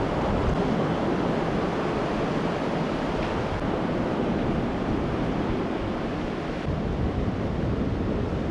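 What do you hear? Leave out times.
Ocean surf washing onto a sandy beach, a steady rushing noise, with wind buffeting the microphone.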